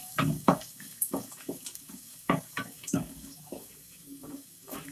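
Wooden spatula stirring and scraping sliced onions and dry red chillies frying in oil in a metal kadai, with a faint sizzle under the strokes. The scraping comes in irregular strokes, firmest in the first second or so and lighter after.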